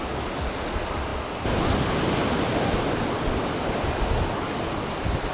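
Small Mediterranean waves breaking and washing up on a sandy shore, a steady surf hiss. Wind buffets the microphone with a choppy low rumble. The surf gets louder about one and a half seconds in.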